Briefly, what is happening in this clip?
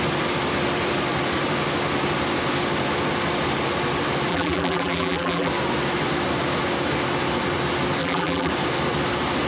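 Kawasaki Ninja 400 parallel-twin engine on a motorcycle dyno making a full-throttle pull.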